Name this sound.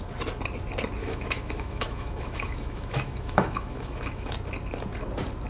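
eating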